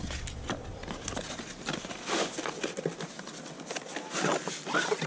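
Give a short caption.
Cardboard box rustling and scraping as a fly-rod case is slid out of it, with scattered irregular taps and knocks.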